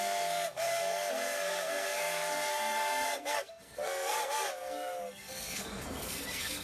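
Steam locomotive whistle blowing a chord of several tones: one long blast, then a shorter second blast about three and a half seconds in. After that the whistle gives way to the hiss and rumble of the working locomotive.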